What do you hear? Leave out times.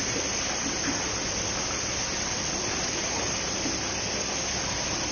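Water pouring steadily into a shallow pool from an inlet, an even, unbroken hiss.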